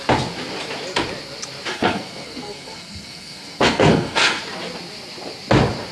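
Demolition work: a series of irregular heavy bangs and knocks, such as blows on masonry, with a cluster of three loud ones about three and a half seconds in and another strong one about five and a half seconds in.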